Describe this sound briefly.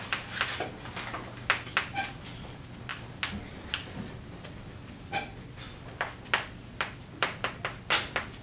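Chalk tapping and scraping on a blackboard in an uneven run of short, sharp strokes as a formula is written by hand, a few strokes giving a brief squeak.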